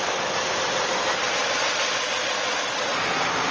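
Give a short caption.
Robotic polishing machine buffing brass faucet bodies: a spinning buffing wheel and its motor making a steady rushing hiss with a hum.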